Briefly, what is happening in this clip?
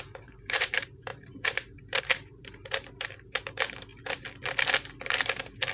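ShengShou 3x3 speedcube being turned fast by hand during a timed solve: rapid plastic clicking and clacking of the layers, in bursts with short pauses between them. The cube is stiff and hard to turn.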